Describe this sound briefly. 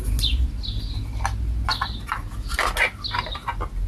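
Hard plastic stand parts clicking and knocking as the posts are handled and pushed into the square holes of the base, a few sharp clicks at irregular intervals. Short high chirps come in between the clicks.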